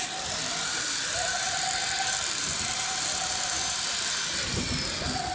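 Electric actuators of a six-degree-of-freedom motion platform whining as they tilt and swing a capsule simulator cabin. The motor whine comes and goes in spurts of about a second as each movement starts and stops, over a constant hiss.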